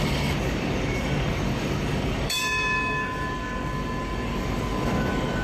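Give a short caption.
MTR Light Rail car running, heard from inside as a steady rumble and hiss.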